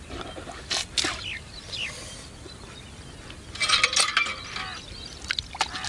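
Metal hand pump being worked: the handle clinks and clanks, loudest in a clattering cluster about three and a half seconds in, with splashing water as a man washes his face from it.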